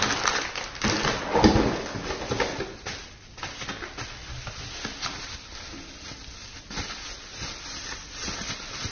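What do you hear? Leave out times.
Plastic packaging crinkling and rustling as bags of metal mounting brackets and a sheet of foam wrap are handled and pulled apart, with scattered sharp clicks and taps from the parts and box.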